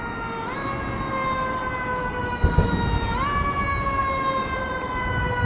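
Fire engine siren wailing on one steady pitched tone that slowly sags, then jumps quickly back up about every three seconds. Low traffic rumble runs underneath.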